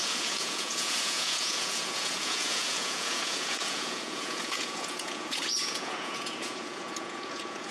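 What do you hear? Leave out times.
Outdoor ambience.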